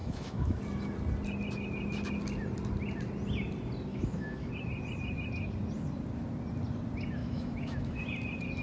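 Birds calling in the background: short bead-like trills repeated every few seconds, with scattered chirps, over a steady low hum.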